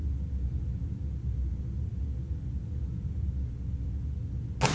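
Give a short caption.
Steady low rumble.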